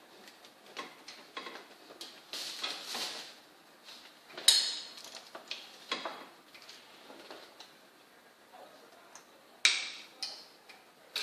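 Sharp clicks, taps and clattering as a mannequin head on its tripod and hairdressing tools are handled, with a short rush of noise about two seconds in and the loudest knocks about four and about nine seconds in.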